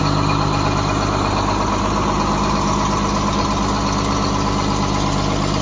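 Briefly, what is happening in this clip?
1972 Pirsch fire engine running at a steady idle.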